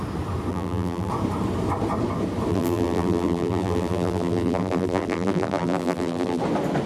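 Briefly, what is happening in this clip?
Comboios de Portugal 3400-class electric multiple unit passing close by, its wheels clicking rapidly over rail joints and points.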